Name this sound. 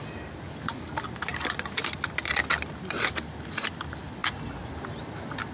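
camera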